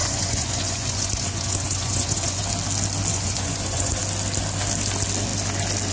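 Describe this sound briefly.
Chicken breasts sizzling steadily in oil on a ridged grill pan, over a low steady hum.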